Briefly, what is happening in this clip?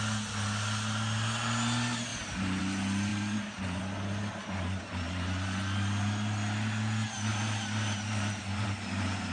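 Old rat rod pickup engines through loud exhaust. First one held at steady high revs while its tyres spin.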